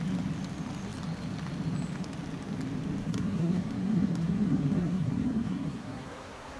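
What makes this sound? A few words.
songbird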